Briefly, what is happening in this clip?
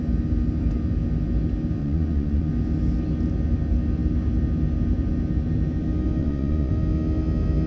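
Boeing 737-800's two CFM56-7B26 turbofan engines heard from inside the cabin: a steady rumble with a hum of several held tones.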